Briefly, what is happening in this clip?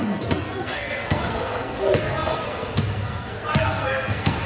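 A basketball dribbled on a hardwood gym floor, a run of sharp bounces.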